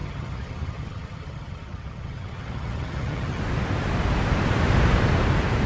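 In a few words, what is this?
ocean waves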